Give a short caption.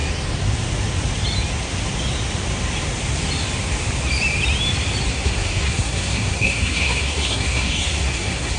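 Steady low background rumble with short, faint, scattered bird chirps throughout.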